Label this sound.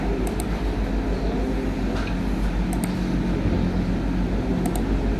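computer keyboard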